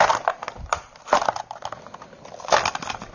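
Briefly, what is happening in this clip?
Clear plastic blister pack of a toy car crinkling and tearing as it is peeled open by hand, in an irregular run of crackles and rips.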